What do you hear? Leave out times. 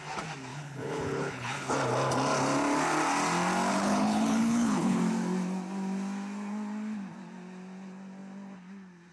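Renault Clio RS Cup race car's four-cylinder engine revving hard, its pitch climbing and dropping again and again as it accelerates, shifts and lifts between the cones.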